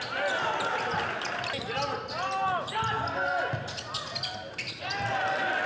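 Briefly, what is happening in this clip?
Basketball game sound in a gymnasium: a ball dribbled on the hardwood court, sneakers squeaking, and voices from players and spectators.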